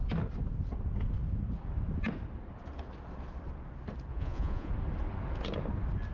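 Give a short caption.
Scattered sharp knocks and clicks over a steady low rumble.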